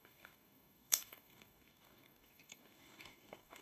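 A person biting into and chewing a soft cream-topped cupcake: quiet, sparse mouth sounds of chewing, with one sharp click about a second in as the loudest sound.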